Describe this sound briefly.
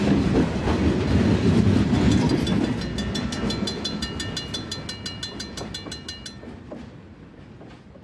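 A freight train's cars rolling past at speed, steel wheels clicking and clattering over the rail joints and the crossing.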